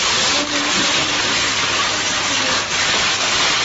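Crumpled brown kraft packing paper rustling and crinkling loudly and continuously as it is pulled out of a shipping box.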